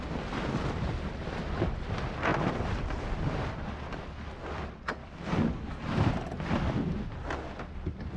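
Wind buffeting the microphone and water rushing along the hull of a Melges 24 sailboat under way, rising and falling in gusts. A single sharp click about four and a half seconds in.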